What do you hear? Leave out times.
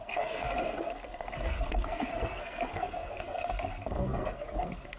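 Muffled underwater sound through an action camera's waterproof housing: bubbling and water movement, with a steady hum and scattered sharp clicks and knocks of gear against the housing.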